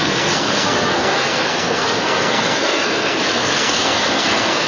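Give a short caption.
CSX double-stack intermodal train's container well cars rolling past at close range: a steady, loud din of steel wheels on the rails.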